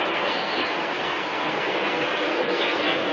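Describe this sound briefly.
Steady outdoor background noise, an even hiss-like wash, with faint bird chirps scattered through it.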